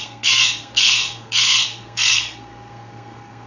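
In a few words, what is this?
parakeet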